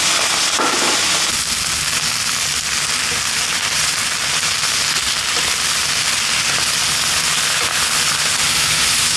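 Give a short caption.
Pak choy and tofu sizzling in a hot nonstick frying pan as they are stir-fried with a wooden spatula: a steady frying hiss with the stirring mixed in.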